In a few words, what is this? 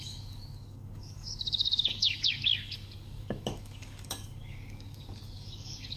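bird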